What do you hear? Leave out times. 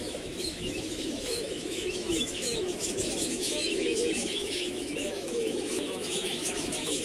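A chorus of many caged pigeons cooing over one another without a break, with higher chirps mixed in.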